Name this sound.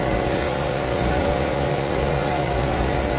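boat engine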